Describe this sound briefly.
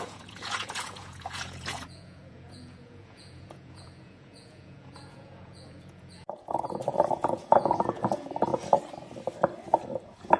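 Hands splashing and rubbing food in a metal bowl of water.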